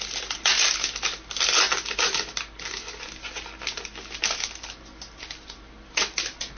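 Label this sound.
foil wrapper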